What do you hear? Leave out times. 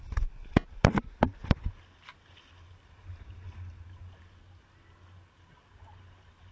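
Pool water splashing and slapping against a camera held at the water's surface by a swimmer.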